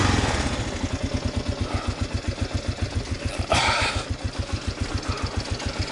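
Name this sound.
motorcycle engine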